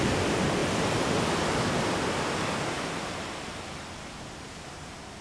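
Ocean surf: a loud, even rushing noise that fades over the last few seconds.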